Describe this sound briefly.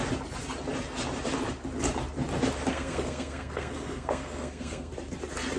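Fabric rustling and shuffling of a The North Face Borealis backpack as an item is pushed down inside it, with scattered small knocks and scratches.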